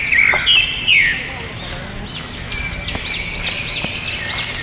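Birds calling: a busy run of whistled notes in the first second or so, then a string of short chirps that rise and fall, about three a second.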